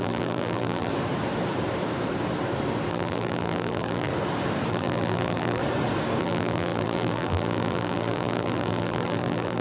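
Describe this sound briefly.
Steady rushing noise with no distinct events.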